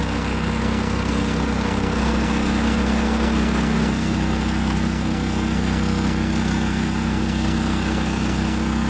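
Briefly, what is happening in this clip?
Small gasoline engine driving a 2-inch water pump, running steadily at one speed, with water rushing through the sluice box.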